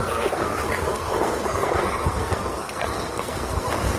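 Footsteps of a person and a small dog walking over grass and paving stones, a few light ticks among them, over a steady outdoor background noise.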